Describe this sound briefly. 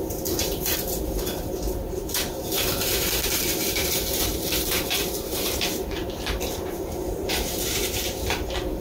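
Repositionable double-sided adhesive sheet (glitter peel vinyl) being peeled off a glitter-coated tumbler.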